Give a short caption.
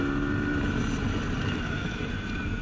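Dirt bike engine heard on board while racing on a dirt track.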